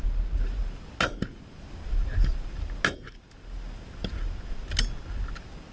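Two sharp cracks about two seconds apart, then a few lighter clicks from side-by-side shotguns being handled and passed between shooter and loader. A low wind rumble on the microphone runs underneath.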